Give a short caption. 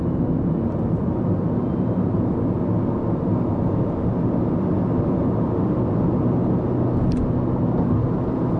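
Steady road and engine noise heard inside the cabin of a Subaru Impreza Sport 1.6i-L with its FB16 flat-four engine, cruising at road speed.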